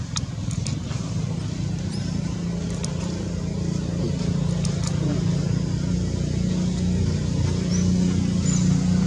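A motor vehicle's engine running steadily as a low hum, growing louder. A few short, faint high chirps sound over it in the second half.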